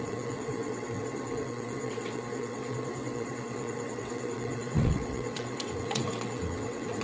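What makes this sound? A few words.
electric motor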